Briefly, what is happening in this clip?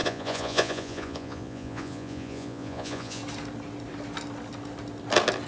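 Scattered plastic clicks, taps and knocks of a baby's activity-jumper toys being handled and slapped.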